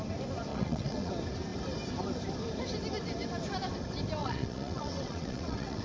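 Indistinct voices over steady background noise, too unclear to make out words.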